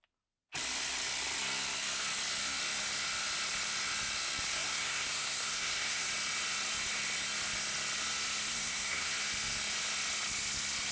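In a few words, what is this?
impact driver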